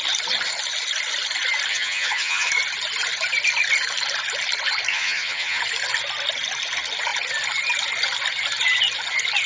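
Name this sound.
water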